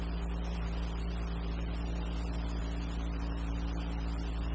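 Steady low hum of several level tones under an even hiss, the background noise of an old film soundtrack; no mechanical clicks.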